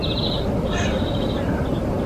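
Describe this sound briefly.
Small birds chirping, with short high calls and brief trills scattered throughout, over a steady low background rumble of outdoor noise.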